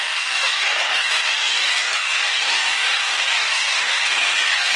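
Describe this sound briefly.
A freight train's covered hopper cars rolling past on the rails: a steady rush of steel wheels on track with faint, frequent clicking.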